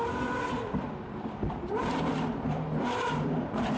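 Lamborghini Aventador SVJ's V12 through an aftermarket Gintani exhaust, revving hard under acceleration: loud, the pitch rising, with two sharp bangs about one and almost two seconds in, then uneven pulsing revs.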